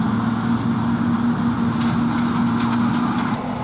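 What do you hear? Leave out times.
John Deere 9570 STS combine's diesel engine and threshing gear running steadily while harvesting corn, a continuous drone with a steady hum.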